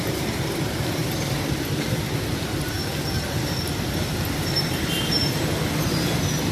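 Steady rumble of street traffic: a jeepney's and motorcycles' engines running as they pass on the road.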